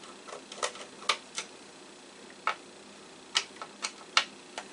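Irregular light clicks and ticks of a screwdriver and fingers working on the underside of a plastic disk drive case as its drive screws are undone, about a dozen sharp, short clicks with no steady rhythm.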